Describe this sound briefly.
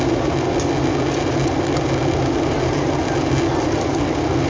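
Steady cabin noise inside a Boeing 737-800 in flight: a constant low drone from its engines mixed with the hiss of air rushing past the fuselage, unchanging throughout.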